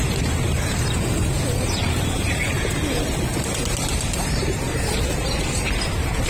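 Feral pigeons cooing, with a few wing flaps around the middle, over a steady low rumble.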